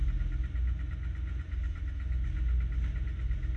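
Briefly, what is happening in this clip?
Banger racing car's engine idling with a deep, uneven rumble while the car stands still, heard from inside the cabin.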